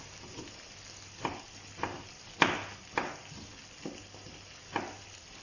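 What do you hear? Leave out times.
Kitchen knife mincing garlic on a wooden cutting board: irregular, fairly quiet knocks of the blade on the wood, over a steady hiss.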